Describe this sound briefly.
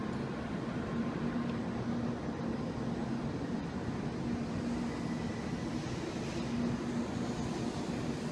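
Train running on the rails.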